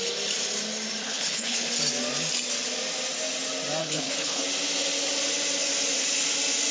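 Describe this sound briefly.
Zip line trolley pulleys rolling along a steel cable: a continuous whirring whine over a rushing hiss that builds slightly.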